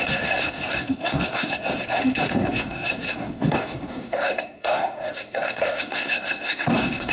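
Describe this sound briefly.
Wire balloon whisk beating soft butter by hand in a stainless steel mixing bowl: rapid, rhythmic scraping and clinking of the wires against the metal bowl, with brief pauses now and then. This is the first stage of creaming, beating the butter to soften it.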